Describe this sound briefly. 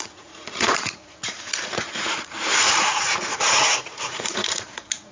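Cardboard shipping box handled and its unsealed lid flap pulled open by hand.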